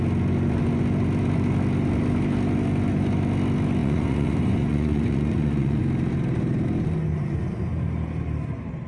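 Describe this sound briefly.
Irisbus Citelis city bus engine and drivetrain heard from inside the cabin, its pitch rising and falling as the bus speeds up and slows.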